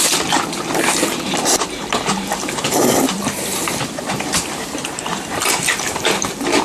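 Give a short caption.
A person slurping jjamppong noodles from a bowl of spicy seafood noodle soup. About six noisy slurps come in short pulls.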